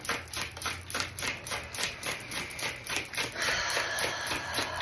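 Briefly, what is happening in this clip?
A deck of oracle cards being shuffled overhand by hand.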